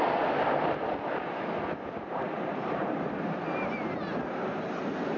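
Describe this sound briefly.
Jet noise from a formation of BAE Hawk T1 jets with Adour turbofans passing overhead.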